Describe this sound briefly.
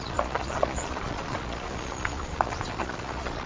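Woodland ambience: a steady soft hiss with a scattered patter of light drops ticking throughout, and a few brief high, thin chirps from small birds.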